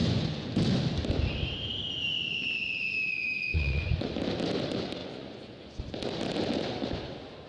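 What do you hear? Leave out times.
Aerial firework shells launching and bursting in a dense run of bangs and booms.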